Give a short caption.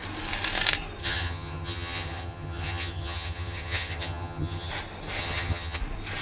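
Silver anklet chains clinking and jingling against each other as they are handled.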